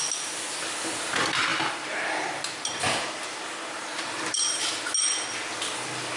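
Metal spoon clinking and scraping against a ceramic bowl and snail shells as scallion oil is spooned out, with several short, sharp clinks, a few of them ringing briefly.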